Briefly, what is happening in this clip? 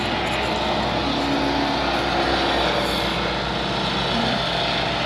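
Steady outdoor background noise: an even rumble and hiss with a faint engine hum in it.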